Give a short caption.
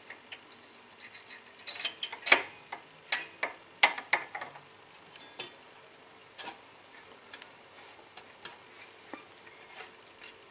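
Light metal clicks and clinks as flow control device parts are fitted by hand into the top of a Bezzera Unica espresso machine's chrome group head.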